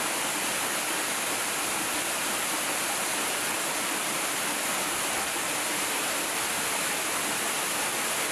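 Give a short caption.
Waterfall falling onto rocks and a shallow pool: a steady, even rush of water with a strong hiss.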